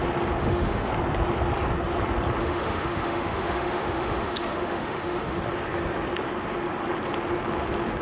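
Steady wind and riding noise from a camera carried on a moving bicycle, with a faint constant hum under it. A few sharp clicks, the clearest about four and a half seconds in, as the bike rolls over the trail.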